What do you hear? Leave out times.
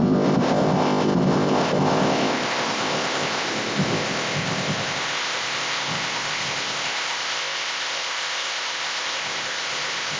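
Steady rain falling in a thunderstorm.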